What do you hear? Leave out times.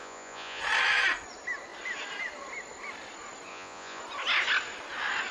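Wild birds calling.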